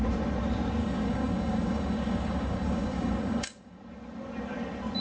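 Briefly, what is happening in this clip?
Steady low hum of a standing ED79 electric locomotive's running equipment.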